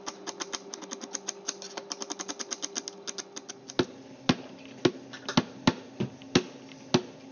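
Kitchen knife cutting on a plastic chopping board: quick, even taps slicing an onion, about five or six a second, then from about three and a half seconds in slower, louder chops into garlic cloves, about two a second.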